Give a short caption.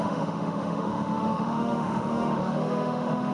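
Engines of old Soviet-built race trucks revving hard on a dirt track, their pitch rising and falling as they accelerate and back off.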